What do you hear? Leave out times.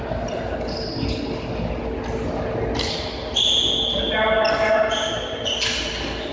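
Indoor floorball play in a large echoing gym hall: players calling and shouting, knocks of sticks and the plastic ball, and short high squeaks.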